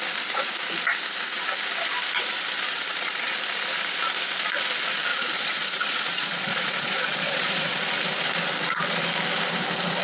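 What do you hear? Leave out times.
Shredded cabbage and carrot sizzling in a nonstick frying pan as they are stir-fried with a spatula. The sizzle slowly grows louder, with scattered scrapes and a few knocks of the spatula against the pan.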